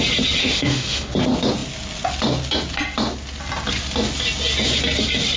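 Fried rice sizzling in a hot wok while a metal ladle scrapes and clacks against the wok as the rice is stirred and tossed, the knocks coming thickest about one and a half to three seconds in. A low steady hum runs underneath.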